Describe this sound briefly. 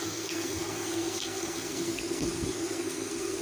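Onion-tomato masala sizzling and bubbling in a wok with a little water just added to it, a steady wet hiss, with a few light ticks of a silicone spatula against the pan.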